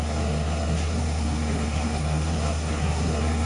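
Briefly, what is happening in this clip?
Bulldozer diesel engine, from a Komatsu D51, running steadily under load, its speed rising and falling as it works.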